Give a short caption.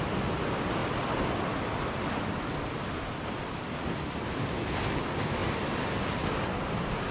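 Sea surf breaking and washing over rocks at the shoreline: a steady rushing wash that swells and ebbs as the waves come in.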